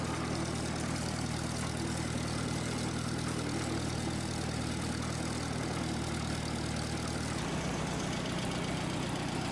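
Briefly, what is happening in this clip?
An old Allis-Chalmers tractor's gasoline engine running steadily just after a cold start on choke, having sat unused for two to three weeks.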